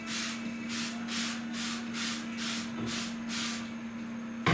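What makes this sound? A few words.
scrubbing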